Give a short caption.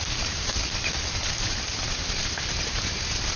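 Nine-banded armadillo rooting and scratching in dry leaf litter.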